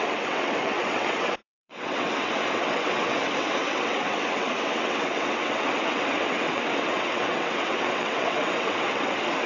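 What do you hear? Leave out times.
Iguazu Falls.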